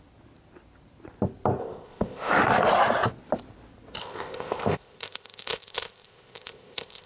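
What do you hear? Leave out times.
Boiled crayfish being broken apart and peeled by hand. A couple of sharp cracks come first.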